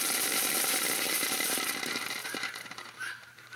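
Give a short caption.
Hot cast aluminum pieces quenching in a pan of water.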